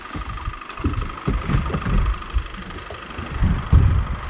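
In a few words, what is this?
voices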